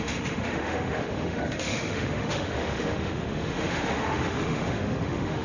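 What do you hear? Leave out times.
Freight cars of a mixed manifest train rolling past close by: a steady rumble of steel wheels on rail with clickety-clack from the wheel sets. A few sharp clicks stand out at irregular moments.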